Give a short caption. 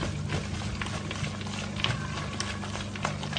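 Soft margarine, sugar and egg being mixed together in a bowl until creamy: wet stirring with scattered light clicks of the utensil against the bowl, over a steady low hum.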